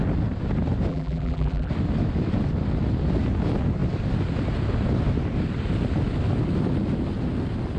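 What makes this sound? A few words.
wind noise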